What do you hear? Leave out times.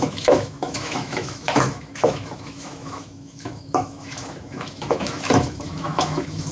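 Fried chicken pieces being stirred and tossed in barbecue sauce in a stainless steel bowl with a spoon: wet squelching with irregular knocks of the spoon against the metal bowl.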